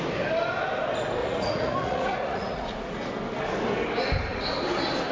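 Basketballs bouncing on a hardwood gym floor during warm-ups, with one heavier thump about four and a half seconds in. Behind them is the steady murmur of many voices echoing in a large gymnasium.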